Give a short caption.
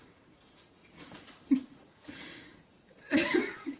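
Party props being handled: paper and plastic rustling with a few sharp clicks and knocks.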